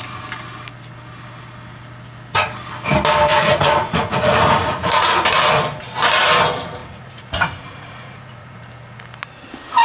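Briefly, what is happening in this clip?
Metal clinking and rattling inside a kitchen oven's cavity as the bake element and its wire terminals are handled and the wires worked loose.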